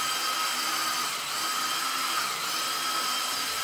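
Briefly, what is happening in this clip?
Carpet steam-cleaning (hot-water extraction) machine running steadily: a high vacuum-motor whine, with a lower hum that comes and goes.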